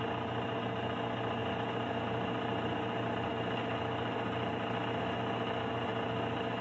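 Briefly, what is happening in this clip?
AquaMaax reverse-osmosis watermaker's high-pressure pump running steadily while its system pressure is turned up to find where the pressure relief valve opens.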